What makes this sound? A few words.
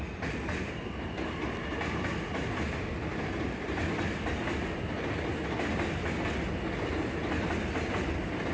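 subway train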